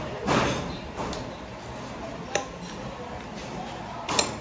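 A person chewing raw tuna, with a few sharp clicks of a metal fork and spoon against a plate.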